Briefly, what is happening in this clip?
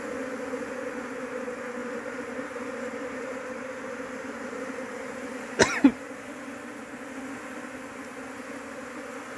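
A disturbed colony of Asian honeybees (Apis cerana) buzzing steadily, a dense, even hum from the dug-open nest and the clusters of bees being handled.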